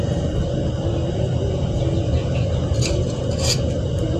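Bread omelette frying in an oiled pan: a steady low background, with two short scrapes of a metal spatula against the pan about three seconds in.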